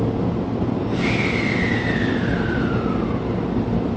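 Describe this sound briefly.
JR Central 313 series electric train creeping into a station platform with a low, steady running rumble.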